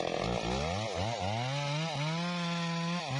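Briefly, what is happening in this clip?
Stihl two-stroke chainsaw cutting into a teak trunk at high revs.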